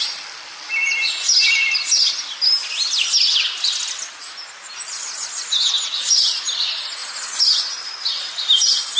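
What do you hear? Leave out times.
Songbirds singing in chorus: many overlapping chirps and fast trills, one after another without a pause.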